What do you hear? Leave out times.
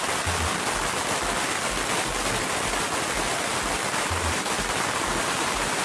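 A long string of Chinese firecrackers going off in a continuous, rapid crackle of bangs that doesn't let up.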